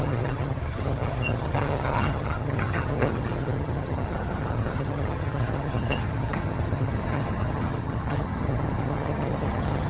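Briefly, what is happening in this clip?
CSX GE diesel-electric locomotives running as they slowly shove a cut of loaded hopper cars past, with a heavy steady engine rumble and the rumble of wheels on rail.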